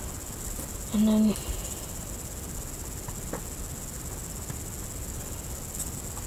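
A steady high-pitched whine over a low hiss, with a few faint ticks.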